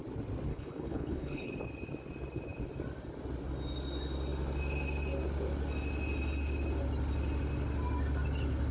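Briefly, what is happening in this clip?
Darjeeling Himalayan Railway toy train running with a steady low rumble that slowly grows louder.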